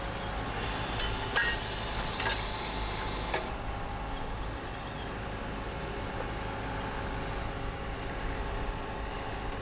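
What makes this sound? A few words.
engine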